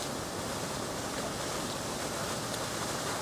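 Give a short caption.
Water gushing from a sheared-off fire hydrant: a dense, steady rush of high-pressure spray and falling water.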